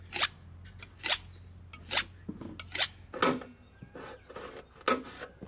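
A kitchen knife slicing through raw carrot and striking a steel table top, a crisp chop about once a second, with two louder strikes in the second half.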